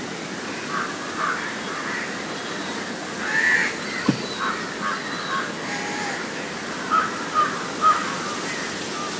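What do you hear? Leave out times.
Crows cawing on and off, with other birds calling, over a steady high-pitched background hiss.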